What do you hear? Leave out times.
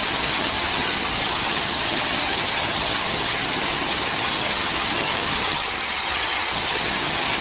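Dhuandhar Falls on the Narmada river: a loud, steady rush of a big waterfall heard up close.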